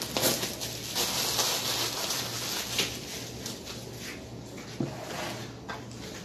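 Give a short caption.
Plastic wrapping crinkling and rustling as it is handled and pulled off a cardboard box, with a few light knocks of the box on a table.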